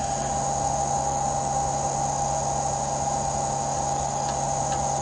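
Steady background drone: an even high-pitched hiss with a constant mid-pitched tone and a low hum beneath it, and two faint clicks near the end.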